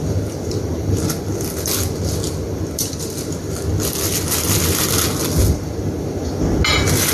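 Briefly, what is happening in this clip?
Clear disposable plastic glove crinkling faintly as the gloved hand handles cut century egg halves.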